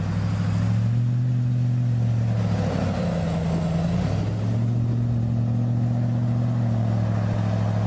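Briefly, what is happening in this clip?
Supercharged Hummer H2 V8 driving past.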